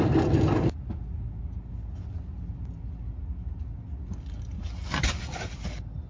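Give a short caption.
Car noise.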